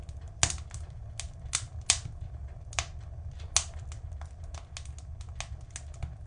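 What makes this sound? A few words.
waterfall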